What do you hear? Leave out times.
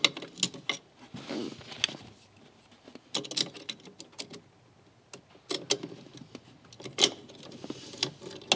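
Irregular clicks, taps and rattles of small metal parts being handled: screws and a screwdriver working against an aluminium e-brake pedal cover as it is bolted onto the pedal.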